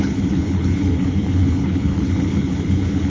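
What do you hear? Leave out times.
Beef stew boiling hard in a pan of broth, a steady low rumble of bubbling, with a handful of sharp clicks of a plastic spatula against the pan.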